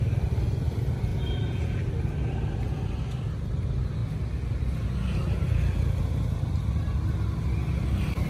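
Steady low outdoor rumble, with a few faint, short high-pitched calls at moments.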